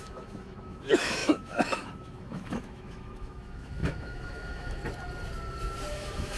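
Steady low hum of an airliner cabin on the ground during boarding. About a second in, a person coughs three times in quick succession, and a short thump follows around four seconds in.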